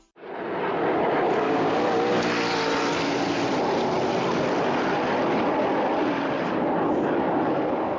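McLaren P1's twin-turbo V8 hybrid powertrain under hard acceleration: a loud, sustained engine note that swells in within the first second and holds steady with a slight waver.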